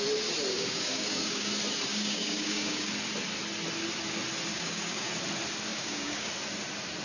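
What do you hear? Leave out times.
N scale model trains running on the layout: a steady whir of small electric motors and wheels rolling on the track.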